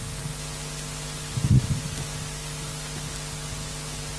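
Steady electrical hum through the microphone and sound system, with one short, dull low thump about one and a half seconds in.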